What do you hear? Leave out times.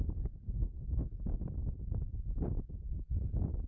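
Wind buffeting the microphone on open moorland.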